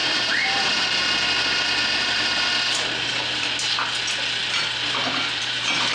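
Steady roar of foundry equipment, a furnace burner and a ventilation fan running together. A low rumble drops out about two and a half seconds in and the noise eases slightly, with a few small clinks near the end.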